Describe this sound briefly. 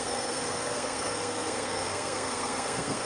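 Electric RC helicopter (Ikarus Eco 8 under a JetRanger scale body) in flight: a steady motor and gear whine over rotor noise, with gusty wind buffeting the microphone.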